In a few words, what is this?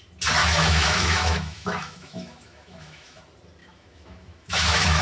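water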